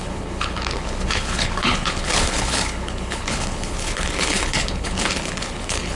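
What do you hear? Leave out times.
Clear plastic wrap crinkling in scattered, irregular crackles as hands press and smooth it onto a plastic lid.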